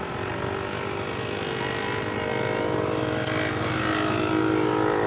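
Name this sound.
vehicle engine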